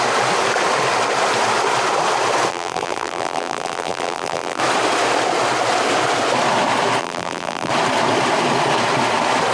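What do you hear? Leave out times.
A shallow rocky stream running over stones and small cascades: a steady, loud rush of water.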